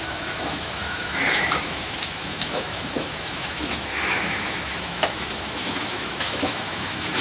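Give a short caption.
A young calf pulling at and chewing long green grass stalks in its trough: irregular rustling of the stalks with many small crisp crunches and clicks.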